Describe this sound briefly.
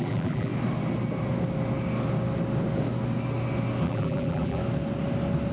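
Cabin noise inside an N700 series Tokaido Shinkansen car travelling at speed: a steady running noise with a low rumble.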